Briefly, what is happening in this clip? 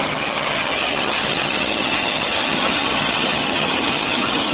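Total TS5152542 10-inch table saw running and cutting through a wooden board at a 45-degree bevel, with a steady motor tone under the dense cutting noise.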